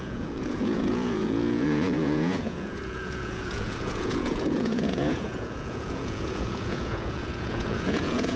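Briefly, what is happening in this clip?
Enduro dirt bike engine revving up and down over and over as the throttle is worked.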